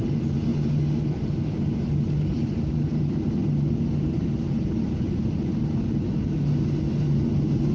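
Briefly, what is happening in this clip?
Jet airliner cabin noise from a window seat over the wing, most likely a Boeing 737: a steady low rumble while taxiing.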